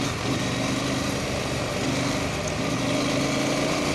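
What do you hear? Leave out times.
KTM 890 Adventure R's parallel-twin engine running under way, its note rising and falling with the throttle over a steady rush of wind and road noise.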